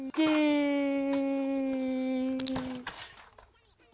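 A boy's drawn-out yell, one held note that slowly falls in pitch, broken briefly just after the start and then held again until almost three seconds in. It ends in a short breathy rush, and the last second is quiet.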